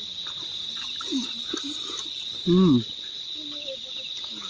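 Crickets chirping in a steady, continuous high trill. About two and a half seconds in, a short, loud vocal exclamation from a person stands out over it.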